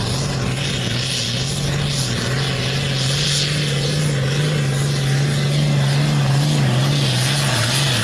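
Turbocharged diesel engine of a red pulling tractor running flat out under load as it drags the weight-transfer sled down the track. Steady high-revving note with a hiss over it, growing louder toward the end, where the pitch wavers up and down.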